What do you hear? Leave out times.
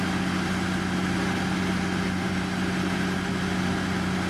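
Heavy diesel engine of road-construction machinery running steadily at a constant speed.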